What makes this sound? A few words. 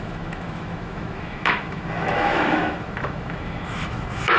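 knocking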